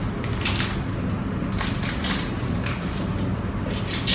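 Plastic food packaging crinkling in a few short bursts as it is handled and opened.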